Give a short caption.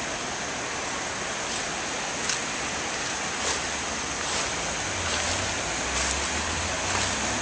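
Steady rushing of water at a river weir, a constant even hiss.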